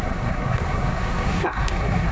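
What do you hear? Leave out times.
A lifted Toyota 4Runner's engine running steadily at low revs as the truck crawls past close by.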